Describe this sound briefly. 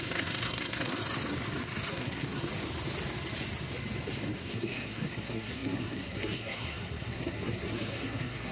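Train passing close by: a steady rumble of rolling railway cars, with wheels clacking over the rail joints.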